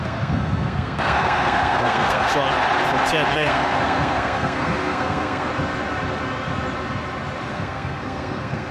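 Crowd noise from a packed football stadium: a steady background din, then about a second and a half in the crowd suddenly swells into a roar that fades away over the next few seconds.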